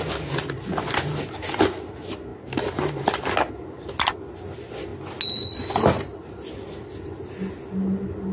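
Cardboard packaging being handled and opened: rustling and scraping of the box flaps with a few sharp taps, the sharpest about four seconds in. A short high beep sounds about five and a half seconds in.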